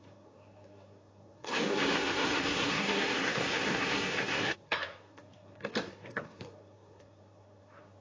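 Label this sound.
food processor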